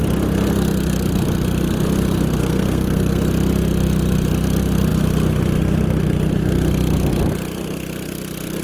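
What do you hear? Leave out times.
Small engine of a motorized snowboard running steadily under throttle as the board is ridden over snow.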